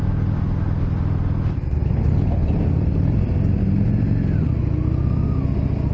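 Yamaha Drag Star 650's air-cooled V-twin running steadily under way, heard from the rider's seat. About two seconds in its level dips briefly, then it runs a little louder with the pitch wavering.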